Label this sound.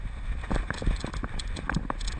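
camera handling noise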